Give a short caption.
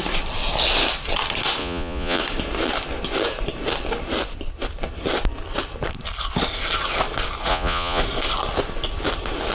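Ice eating.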